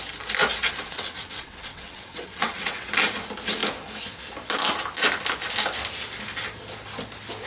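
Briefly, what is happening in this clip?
Stiff fabric-covered shelf panel being worked into a soft-sided bag: fabric rustling and scraping, with several rasping bursts of Velcro (hook-and-loop) strips catching and pulling.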